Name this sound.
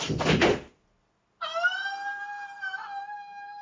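human voice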